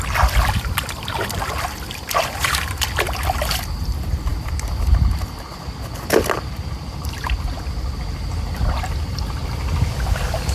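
River water splashing and sloshing in irregular bursts as it is disturbed by hand or paddle, over a steady low rumble, with one sharp knock about six seconds in.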